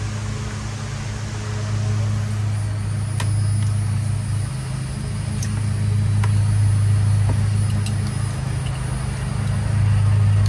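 A steady low mechanical hum that grows somewhat louder near the end, with a few light clicks over it.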